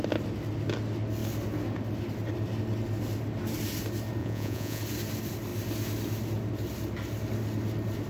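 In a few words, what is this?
chalk chewing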